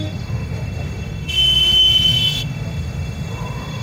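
Steady low street rumble of traffic and a roadside crowd, with a loud, steady horn-like blast about one and a half seconds in, lasting about a second.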